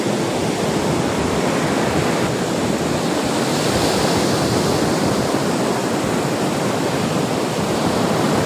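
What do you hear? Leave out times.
Surf breaking on a sandy beach: a steady rush of waves.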